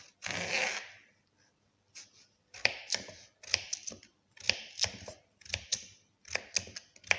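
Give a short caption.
Kitchen knife cutting a raw peeled potato into small pieces: repeated short, crisp slicing strokes in irregular bursts.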